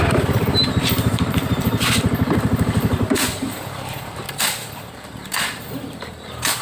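A motorcycle engine running with a fast, even pulse that fades away over the first three and a half seconds. After it come several sharp clicks or snaps, the loudest about three and a half seconds in.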